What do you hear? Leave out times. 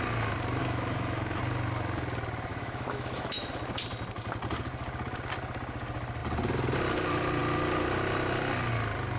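Yamaha Serow single-cylinder four-stroke trail bike being ridden.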